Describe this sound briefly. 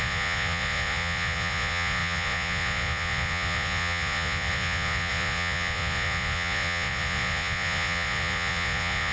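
Bede BD-4 light aircraft in cruise flight: its piston engine and propeller drone steadily without change. Heard through the wing-mounted camera, with a constant rush of wind over it.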